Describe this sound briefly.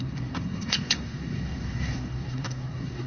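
A steady low hum with a handful of sharp clicks.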